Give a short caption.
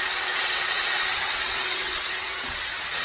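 Cordless drill running steadily as it winds in a string, a motor whine over a steady hiss that slowly fades.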